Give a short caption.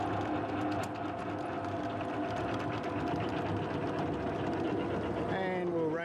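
Electric PTO motor of a converted David Brown 880 tractor starting a 1.5 m slasher mower. There are three knocks as the drive takes up.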